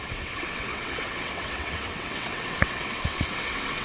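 Whitewater rapid rushing and splashing around a kayak, a steady hiss of moving water. About two-thirds of the way through there is one sharp knock, followed by two softer knocks.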